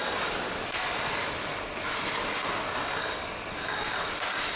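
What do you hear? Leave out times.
Handling noises as a thin model rocket is slid down its launch rod and set on the pad: a string of short, soft rustles and light scrapes at uneven intervals.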